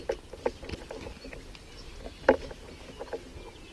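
Footsteps and rustling as a person walks through grass, in irregular short knocks, with one sharper knock a little past the middle.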